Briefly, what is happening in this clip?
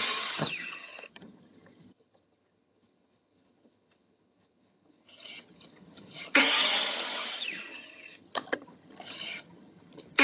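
A sliding compound mitre saw spinning up and cutting through pine in about six separate short cuts.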